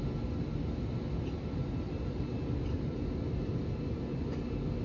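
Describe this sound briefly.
Steady roar of an Airbus A319-115's CFM56 jet engines and the rushing air, heard inside the cabin from a window seat over the wing during the climb. A deep rumble with a steady low hum running through it, unchanging throughout.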